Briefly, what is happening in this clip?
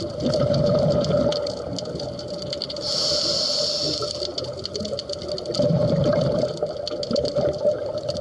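Scuba diver breathing through a regulator underwater: a short hiss from the demand valve on each inhalation.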